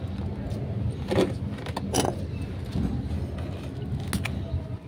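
Small handling noises from a plastic planter filled with potting soil: two short rustling scrapes, then one sharp click a little past four seconds in.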